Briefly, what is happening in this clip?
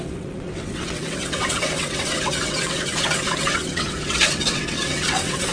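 Milk poured into a stainless steel saucepan.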